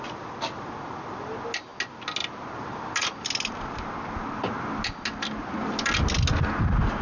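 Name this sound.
torque wrench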